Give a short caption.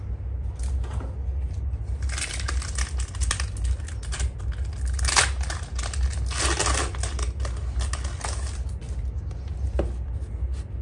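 Pokémon booster pack's foil wrapper being torn open and crinkled in the hands.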